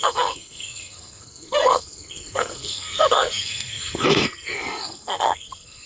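Insects drone steadily at a high pitch. Over them come about six short croaking sounds, spaced roughly a second apart, as a hooked baung catfish is handled on the ground. There is one sharp knock a little over four seconds in.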